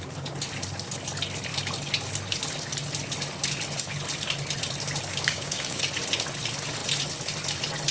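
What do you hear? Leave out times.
Heavy rain falling steadily, a dense hiss with fine patter, over a low steady hum.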